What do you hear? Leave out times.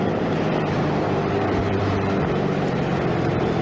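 2012 Yamaha Jupiter Z 115cc underbone motorcycle's single-cylinder four-stroke engine running under way at a steady cruise, heard from the rider's seat.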